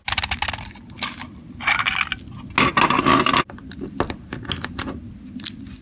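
Brass rimfire cartridges clicking and clinking as they are handled and pressed one at a time into a rifle's detachable box magazine, in a run of sharp clicks with short bursts of metallic rattling.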